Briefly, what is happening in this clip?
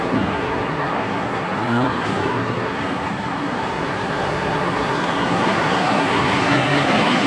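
Steady road traffic: cars and trucks passing on a wet multi-lane road, with tyre hiss and engines.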